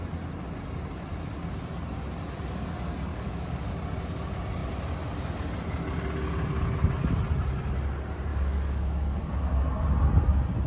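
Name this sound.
diesel engine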